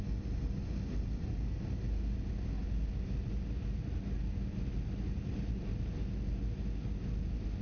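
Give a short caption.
Steady cabin noise inside a Boeing 737-300 on approach to landing: a low rumble from its CFM56-3 turbofan engines and the air rushing past the fuselage, with a thin steady tone above it.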